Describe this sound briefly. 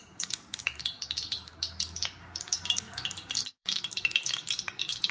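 Coconut oil poured into a hot iron kadai, with scattered light ticks and crackles as it meets the heated metal.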